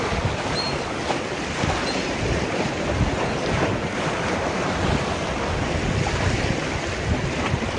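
Sea waves washing and breaking against the rocks of a jetty, with strong wind buffeting the microphone.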